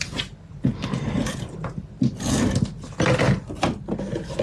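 Card-stock panels being handled on a cutting mat: paper sliding and rustling, with a few sharp taps as the panels are set down and picked up.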